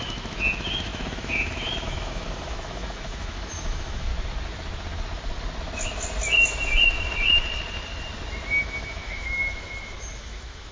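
Forest ambience: birds calling in short chirping phrases, a few near the start, a louder cluster past the middle and a falling whistle near the end, over a faint steady insect drone.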